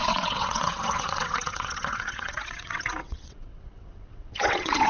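Clear liquid poured from a plastic bottle into a glass of ice, mint and lime, splashing and trickling as it fills; the pour stops about three seconds in and starts again near the end.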